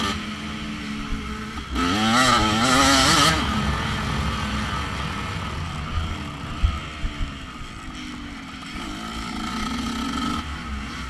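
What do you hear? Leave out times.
Off-road dirt bike engine racing through the trail, its pitch rising and falling constantly as the throttle is opened and rolled off and the gears change, over rushing wind and terrain noise.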